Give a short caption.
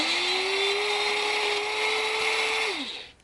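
A few clicks and knocks.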